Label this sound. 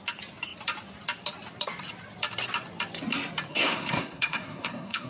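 serving spoon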